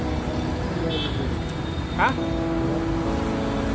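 Steady street traffic rumble, with a vehicle engine's hum joining about three seconds in.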